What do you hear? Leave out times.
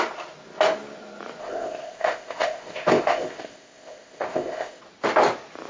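Plastic clip catches on a Kyocera laser printer's side panel clicking and snapping loose as the panel is prised off, some with a screwdriver. About eight irregular sharp clicks and knocks.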